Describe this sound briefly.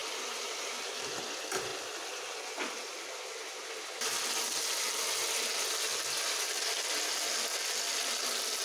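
Potato and cauliflower frying with a steady sizzle in a metal wok, with a couple of light spoon taps.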